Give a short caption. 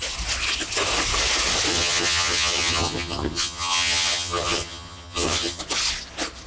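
Crispy fried chicken being bitten and chewed close to the microphone, the crust crunching and crackling in many sharp, irregular clicks.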